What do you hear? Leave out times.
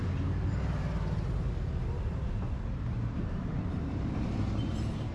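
Steady low rumble of road traffic passing by.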